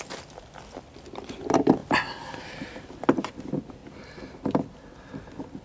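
A handful of small, separate clicks and taps as a folding Torx key set from a bike kit is worked by hand on a bolt fixing a steel bracket into a van's door pillar, the metal key clinking on the bolt and knocking the plastic trim.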